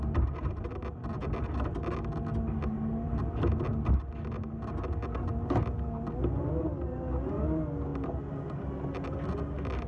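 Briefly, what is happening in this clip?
Hydraulic excavator running, its engine and hydraulics giving a steady whine as the boom and bucket swing.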